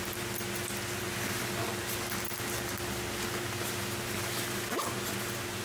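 Backpack zipper, on a Pacsafe Slingsafe LX500, pulled in one quick stroke about four and a half seconds in. It is the loudest sound and follows a few light clicks and rustles of handling, over a steady low hum.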